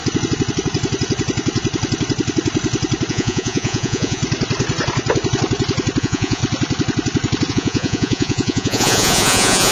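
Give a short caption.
3 hp Briggs & Stratton single-cylinder engine on a Lil Indian mini bike, running steadily through a straight pipe. In the last moment it is covered by a loud hiss.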